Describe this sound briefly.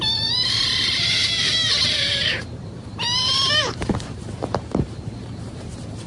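Kitten mewing.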